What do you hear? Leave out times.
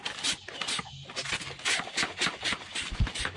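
Hand-pumped vacuum fluid extractor being worked to suck engine oil up a jet ski's dipstick tube.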